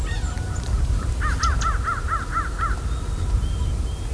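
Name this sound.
rifle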